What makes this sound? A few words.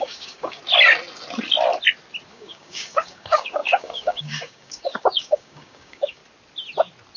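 chicken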